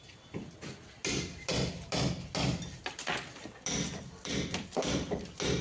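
Hand hammer striking a chisel into a brick wall, chipping out a groove for electrical wiring. About two sharp blows a second, starting a little under one and a half seconds in.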